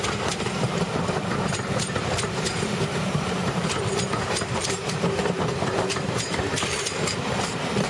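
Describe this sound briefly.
Passenger coaches rolling past close by: a steady, loud rumble of wheels on the rails with frequent sharp clicks and clacks.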